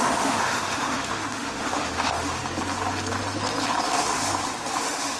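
A minivan driving slowly away over gravel: tyres crunching on the stones over the low, steady running of its engine, getting a little quieter near the end.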